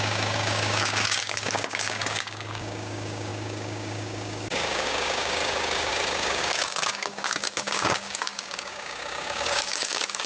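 Car tyre rolling over hard plastic toy robots and crushing them, a burst of sharp cracks and crunches about a second in and another, longer run from about 7 s to near the end. A car engine idles steadily underneath, clearest in the first half.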